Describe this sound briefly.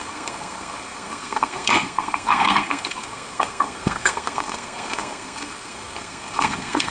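Scattered metallic clinks and knocks of a coil spring compressor and tools being handled on a car's rear strut assembly.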